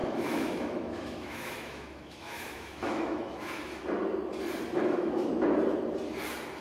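Vegetable peeler scraping the skin off a green gourd in repeated strokes, about one a second.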